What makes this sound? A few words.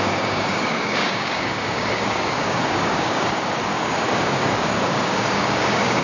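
train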